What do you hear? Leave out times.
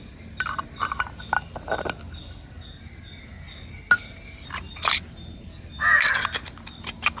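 Miniature stainless-steel toy pots and boxes with plastic lids being handled: a string of small clicks, taps and light metal clinks as lids are taken off and fitted.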